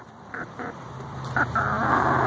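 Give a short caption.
Hens dust bathing in dry dirt: scattered scratchy ticks of grit and soil.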